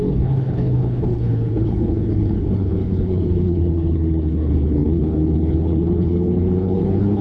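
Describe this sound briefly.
MV Agusta F3's inline three-cylinder engine, heard on board while riding in town. The engine pitch climbs as it accelerates and drops as the throttle rolls off, several times over.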